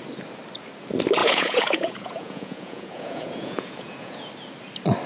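River water sloshing and splashing as a fishing net is handled in it, with a louder stretch about half a second in and a short splash near the end. Insects shrill steadily in the background.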